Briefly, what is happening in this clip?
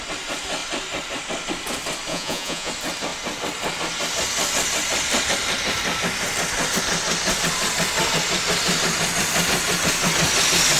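GWR 5700 class pannier tank steam locomotive pulling away with its train: rapid, regular exhaust beats with steam hiss, building as it draws near and passes.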